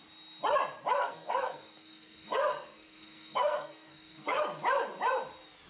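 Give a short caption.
A dog barking repeatedly at a running Roomba robot vacuum, in quick runs of sharp barks broken by a few drawn-out whining calls that fall in pitch. A steady motor hum from the robot vacuum comes and goes under the barking.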